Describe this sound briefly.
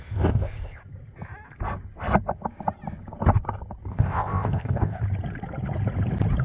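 Scuba diver breathing through a regulator underwater. A short hiss of inhalation comes first.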